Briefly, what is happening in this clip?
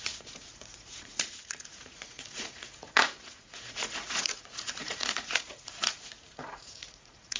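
Paper wrapping being crumpled and torn off a small cardboard parcel by hand, in irregular crinkling rustles and tears.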